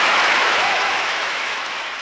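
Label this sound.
audience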